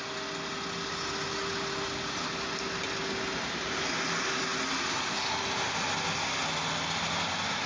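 Water poured from a container into a window frame's sill track, splashing and filling the track, over steady traffic noise that grows a little louder about halfway through.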